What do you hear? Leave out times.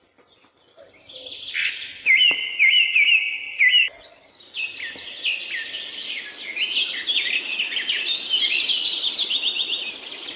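Many songbirds chirping and trilling, a rural ambience track.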